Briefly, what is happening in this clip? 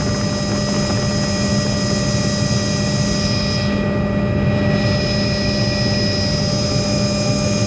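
Helicopter in flight heard from inside the cabin: the engine and rotor make a loud, steady noise with a low hum and a high whine.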